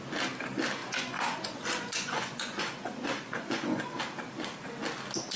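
Close-up eating sounds of passion fruit pulp with sesame seeds: a metal spoon scraping and clinking in a glass bowl, and wet, crunchy chewing of the seeds. They come as a run of sharp, irregular clicks and crackles, several a second.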